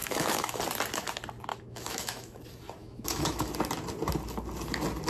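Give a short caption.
Clinks of a drinking glass and a spoon, with stretches of pouring as milk goes into a glass and cookies are dropped in.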